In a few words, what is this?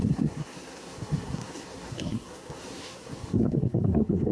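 wind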